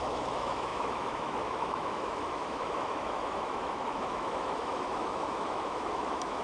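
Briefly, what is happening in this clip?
Shallow stream rushing over rocks in riffles, a steady even water noise.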